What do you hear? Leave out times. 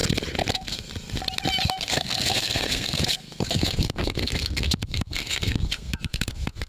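Handling noise on the camera's microphone: a hand and glove rubbing and pressing on the camera, giving loud, irregular crackling and scraping in dense clusters with short gaps.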